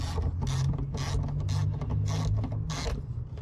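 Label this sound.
ratchet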